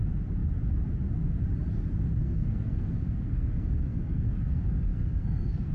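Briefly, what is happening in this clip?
Steady low outdoor rumble with faint, scattered bird chirps.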